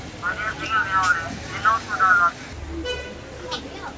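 Passers-by talking close by on a busy city street, over traffic noise; a low vehicle rumble rises about three seconds in.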